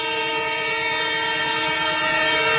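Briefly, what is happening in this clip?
Diesel locomotive horn held in one long, steady blast as the train approaches, growing slowly louder as it nears.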